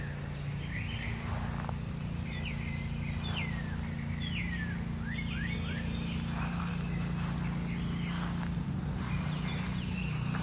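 Birds chirping outdoors with many short, downward-sliding calls, over a steady low hum and a faint, steady high insect drone.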